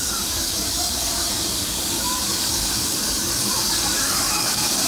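Steady rushing hiss of a waterfall pouring into a pool, slowly growing louder. A few faint short whistling notes sound over it.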